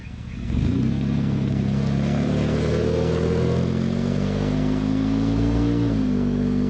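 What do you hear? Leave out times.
A 2007 Pontiac G6 GT's 3.5 L V6 through a Classic Performance GT-R aftermarket exhaust idles.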